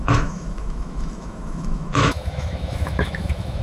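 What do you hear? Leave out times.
Stainless steel bowls clinking and knocking as thick sponge batter is scraped from one bowl into another with a spatula.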